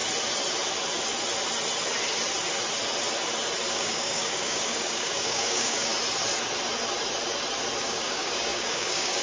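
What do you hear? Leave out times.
Central Machinery benchtop belt sander running steadily while the zebrawood handle scales of a pocket knife are sanded down on its belt.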